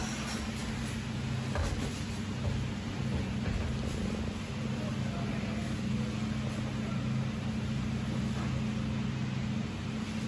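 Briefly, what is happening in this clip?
A steady low electrical or fan-like hum in the room, with a few faint light knocks and rustles of handling.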